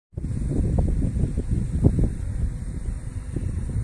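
Wind buffeting the microphone in a low, rough rumble, mixed with car noise, starting after a split second of silence.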